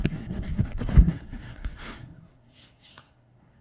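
Fingers rubbing and tapping on a phone held close to its microphone as it is handled, a run of scrapes and small knocks that dies away after about two and a half seconds.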